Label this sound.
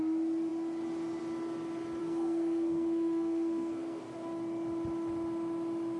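blower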